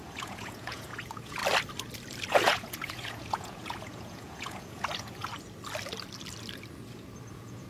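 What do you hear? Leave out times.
Water trickling and splashing in irregular bursts.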